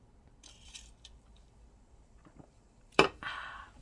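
A person taking a drink: a short sip under a second in, then the cup or glass set down on the desk with a sharp knock about three seconds in, the loudest sound here, followed by a short breathy exhale.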